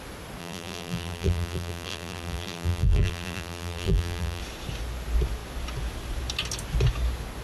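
Irregular clicks, taps and dull knocks as a hand presses a dashcam power cable into the edge of a van's plastic roof trim. The loudest knock comes about two and a half seconds in, with a few sharp clicks near the end.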